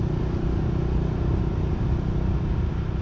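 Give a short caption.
Motorcycle engine running steadily under way, its note swelling a little now and then, over a low rumble.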